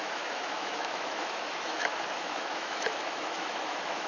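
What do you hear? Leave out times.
TOPS Tom Brown Tracker knife chopping into a wooden stake to sharpen its point.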